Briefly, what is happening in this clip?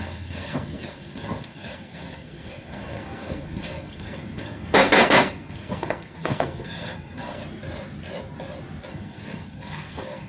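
Wooden spatula scraping and stirring poppy seeds as they dry-roast in a nonstick pan, a soft steady rubbing.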